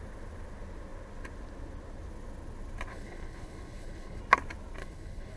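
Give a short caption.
Steady low rumble on a feeder camera's microphone, broken by sharp knocks and taps as small birds land on and peck at the plastic seed trays.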